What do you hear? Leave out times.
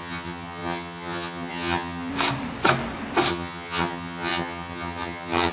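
Steel universal tool rest on a bench grinder being adjusted by hand: irregular metal clicks and rubbing as the rack-and-pinion knob is turned and the carriage slides.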